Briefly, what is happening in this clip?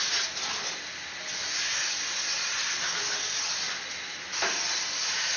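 High-pressure water spray from a nozzle on a hose, hissing as it jets onto the removed pulsator and lint filter of a top-loading washing machine.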